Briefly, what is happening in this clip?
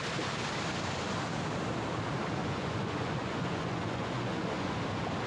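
Rocky mountain stream rushing over stones and small cascades, a steady rush of water that jumps abruptly in loudness a few times.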